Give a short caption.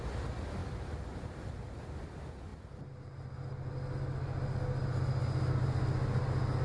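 Wind buffeting the microphone over the rush of water from a boat's wake, with a low rumble underneath.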